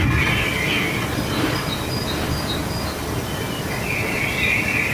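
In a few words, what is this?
eating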